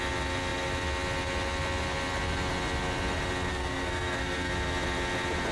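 Onboard sound of an AlphaTauri Formula 1 car's 1.6-litre turbocharged V6 hybrid engine, held at a steady high pitch at full throttle in top gear along the West straight and through 130R.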